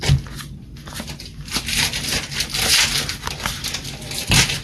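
Foil wrapper of a Magic: The Gathering booster pack tearing and crinkling as it is opened, starting about one and a half seconds in, with a knock about four and a half seconds in.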